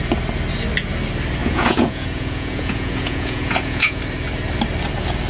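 A spoon clinks and scrapes against a glass bowl several times as egg-yolk and flour batter is scooped out into a plastic bowl of beaten egg whites, over a steady low hum.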